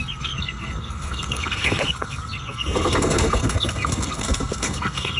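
A flock of hens clucking in many quick, short calls while feeding on cicadas, with a louder rustling scuffle about two and a half seconds in.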